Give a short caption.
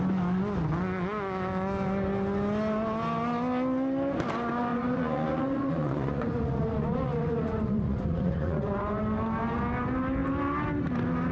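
Renault Clio Super1600 rally car's 1.6-litre four-cylinder engine being driven hard, revving up and down repeatedly: the pitch climbs under acceleration and drops sharply at gear changes and lifts.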